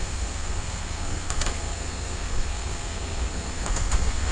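Light computer mouse clicks: a couple at the start, a couple about one and a half seconds in, and three or four close together about three and a half seconds in. A steady low hum and hiss lies under them.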